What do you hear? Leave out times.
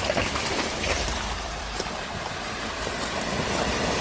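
Jeep Wranglers driving through a shallow creek ford: engines running and tyres churning and splashing through the water.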